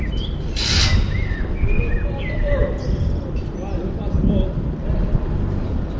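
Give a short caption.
Outdoor ambience.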